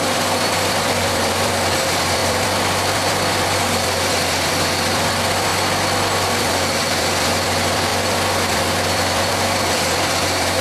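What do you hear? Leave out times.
Homemade replica bicycle engine running steadily at an unchanging speed without its cooling fan and shroud, kept going by fuel fed by hand from a bottle.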